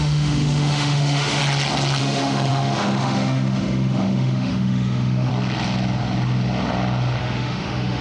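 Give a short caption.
Avro Lancaster's four Merlin V12 engines at takeoff power as the bomber makes its takeoff run and lifts off.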